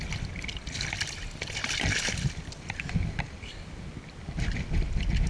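Water sloshing and splashing in the shallows as a landed fish is handled in a landing net, with a louder splash about two seconds in. Low wind rumble on the microphone near the end.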